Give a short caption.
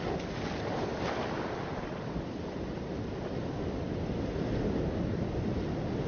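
Sea waves surging and washing against a stone breakwater and rocks, with wind buffeting the microphone.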